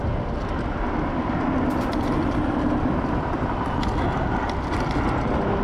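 Wind and road noise while riding a dual-motor Kaabo Wolf Warrior 11+ electric scooter, a steady rushing with a few light clicks about two seconds in.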